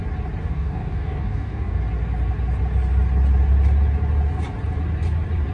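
Low, steady rumble of a running vehicle engine that swells a little in the middle, with a few faint ticks.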